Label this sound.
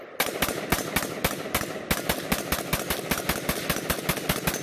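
rifle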